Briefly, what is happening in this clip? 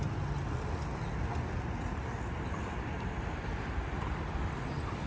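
Steady outdoor street noise with a low rumble.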